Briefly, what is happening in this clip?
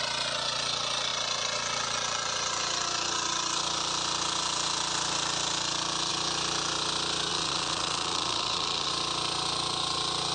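Power weeder's engine running steadily as its rotary tines work the soil.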